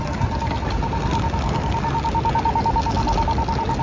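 Pedestrian crossing signal beeping rapidly at one steady pitch while the walk signal is green, over city street noise.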